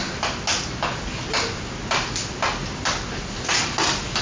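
About a dozen light, sharp taps or clicks at an irregular pace of two or three a second, the loudest about three and a half seconds in, over a steady low hum.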